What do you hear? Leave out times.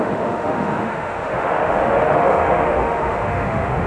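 Emirates Airbus A380's four jet engines on final approach, coming in to land: a loud, steady rush with a faint whine that bends in pitch as it passes.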